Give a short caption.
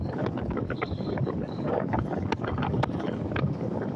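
Wind rushing and buffeting over the microphone of a Royal Enfield Hunter 350 motorcycle riding at road speed, with engine and tyre noise underneath, crackling irregularly throughout.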